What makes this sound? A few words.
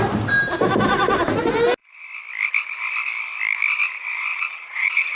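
farm animals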